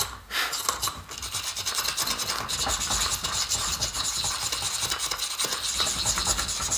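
Rapid, continuous scratching and rubbing as small shiny parts of a circuit kit are scuffed by hand until they are no longer shiny, with brief breaks about a second and a second in. The scuffing is meant to remove a surface coating that the builder guesses keeps electricity from flowing well.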